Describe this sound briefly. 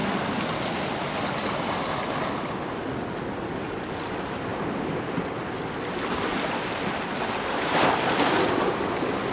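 Sea waves washing against a concrete harbour quay.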